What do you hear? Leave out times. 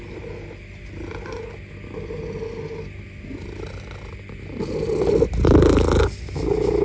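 Domestic cat purring in a steady, pulsing rhythm while rubbing against a person.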